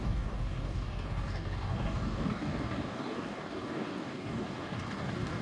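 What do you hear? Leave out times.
Pickup truck carrying a camper driving slowly over a dirt lot, heard from inside the cab: a steady low engine and road rumble with a rough, rattly texture.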